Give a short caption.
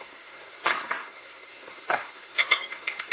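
Stand mixer running steadily as its paddle beats pumpkin bread batter in a glass bowl.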